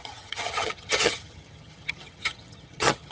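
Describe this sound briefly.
Bamboo being worked by hand.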